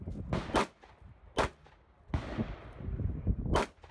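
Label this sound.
pistol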